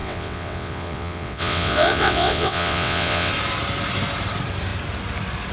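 Petrol dispenser running as fuel is pumped through the nozzle into a scooter's tank, a steady hiss with a thin whine that comes on sharply about one and a half seconds in, over a low rumble of engines.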